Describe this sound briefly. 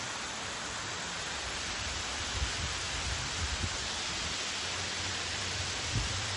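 Small waterfall and rocky creek rushing steadily, a constant even hiss of falling and tumbling water.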